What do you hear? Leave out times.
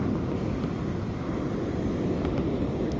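Steady rush of surf breaking on a sandy beach, with wind buffeting the microphone.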